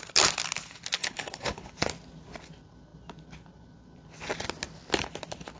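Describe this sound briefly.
Thin plastic crinkling and glossy paper rustling as a mini poster is unwrapped and handled. It comes in irregular bursts.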